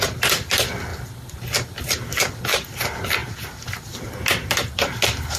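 Silicone spatula scraping and tapping inside a plastic pouring bowl, a faint run of irregular clicks.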